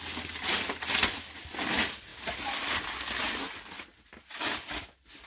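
Plastic shrink wrap on a pallet being pulled and torn by hand, crinkling and crackling, with two short lulls a little past the middle.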